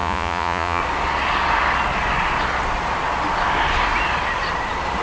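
Steady wind noise on the microphone: a low rumble under an even hiss.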